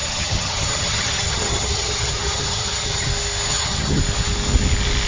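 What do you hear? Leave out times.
Electric Chaos 450 PRO radio-controlled helicopter in flight.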